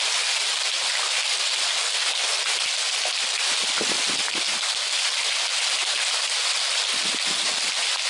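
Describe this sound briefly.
Heavy rain pouring onto flooded pavement and trees, a steady dense hiss of drops hitting standing water.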